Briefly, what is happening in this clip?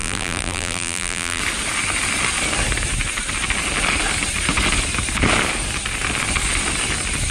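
Mountain bike riding down a dirt trail, with wind rumbling on the microphone and steady tyre hiss.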